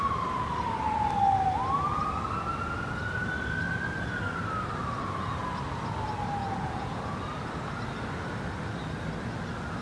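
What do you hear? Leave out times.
Faraway emergency-vehicle siren wailing.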